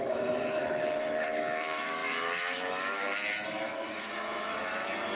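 MotoGP racing motorcycles' four-cylinder engines running at high revs as they pass, the pitch of several engines gliding up and down as they shift and brake.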